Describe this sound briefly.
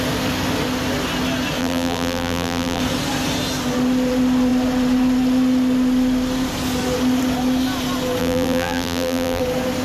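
Heavy diesel construction machinery running steadily at an even pitch, under the chatter of a large crowd.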